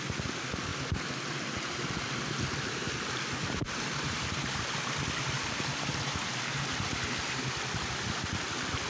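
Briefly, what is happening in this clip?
Steady hiss of rain falling onto water and rock, with a few low knocks.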